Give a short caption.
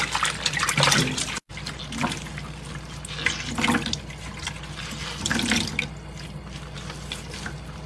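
Tap water running and splashing into a stainless steel sink.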